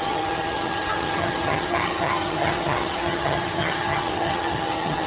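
A small electric motor running steadily: a constant whining hum with a hiss over it. Faint irregular knocks and squeaks sound over it from about two to four seconds in.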